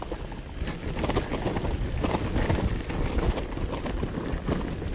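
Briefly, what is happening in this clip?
Mountain bike descending a rough downhill trail: wind buffeting the microphone over a constant clatter of tyres and frame jolting across the dirt.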